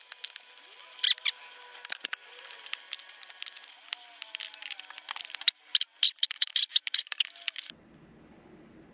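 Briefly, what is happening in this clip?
Hand-held pliers clicking and snapping against a hard clear plastic tray as the pop-rivet feet are cut off its underside.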